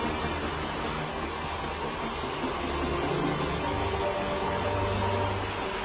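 A steady low rumbling drone with a haze of noise above it, and faint held higher tones coming in about three and a half seconds in.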